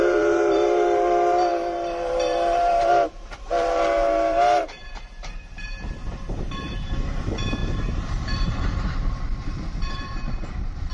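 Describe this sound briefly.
Everett Railroad No. 11 steam locomotive's chime whistle sounding several notes at once, blown for a grade crossing: two long blasts, a short toot or two, another long blast and a short one.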